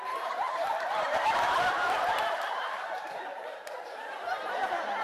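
A live audience laughing loudly, breaking out just after the start and keeping on, easing a little near the end.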